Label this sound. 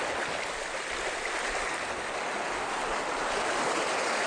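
waves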